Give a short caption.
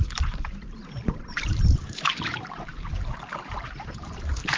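Canoe paddling: a wooden paddle splashing and dripping in calm water, with scattered knocks.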